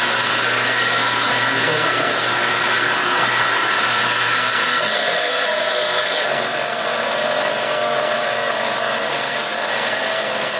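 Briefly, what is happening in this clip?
Water-cooled Felker diamond-bladed rock trim saw running loud and steady, grinding through a slab of Gore Mountain garnet amphibolite.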